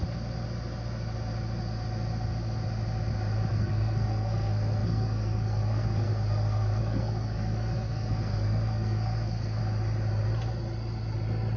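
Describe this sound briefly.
Diesel engines of a JCB backhoe loader and a tractor running together with a steady low hum, while the backhoe's hydraulic arm loads soil into the tractor trolley.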